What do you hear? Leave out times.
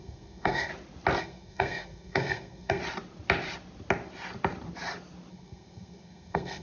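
Small kitchen knife slicing and dicing boiled eggs on a cutting board.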